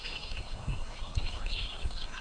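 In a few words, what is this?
songbird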